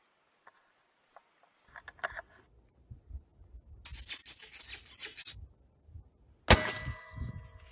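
Handling noise on a scope-mounted rifle, picked up by the riflescope's built-in microphone: a few light ticks, then a quick run of scraping rubs, and a second later a sharp metallic knock that rings briefly.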